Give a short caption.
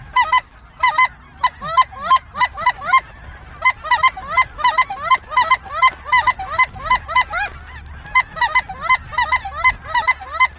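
Snow geese calling: many short, high honks in quick overlapping runs.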